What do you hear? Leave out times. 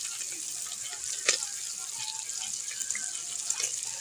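Cubed pork frying and browning in its own rendered fat in a metal pot: a steady sizzle with scattered sharp pops of spattering fat.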